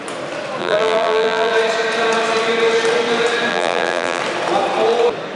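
A man's voice over a public-address system, echoing in a large hall, starting about half a second in and cutting off before the end, over a steady background of rink noise.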